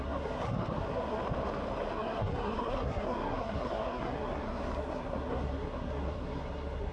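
2016 Peterbilt 389 truck tractor's diesel engine running steadily as the truck drives across a gravel yard, with a few scattered clicks over the rumble.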